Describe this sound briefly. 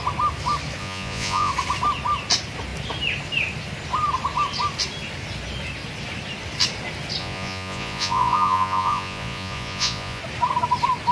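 Chickens in a yard.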